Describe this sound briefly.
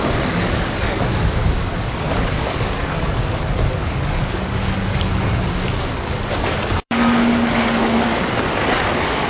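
Several outboard motors on a center-console boat running at speed, with the rush of its wake.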